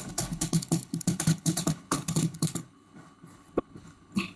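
Rapid clicking from a yellow snap-off utility knife, its blade slider and blade clicking and tapping against a cardboard box, several clicks a second. After about three seconds it stops and only faint sound remains.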